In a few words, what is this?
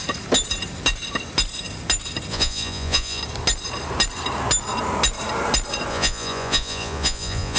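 hammer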